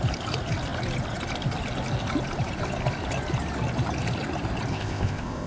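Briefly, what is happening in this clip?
Water poured in a thin stream from a height into an aluminium pot, splashing and trickling steadily as the pot fills.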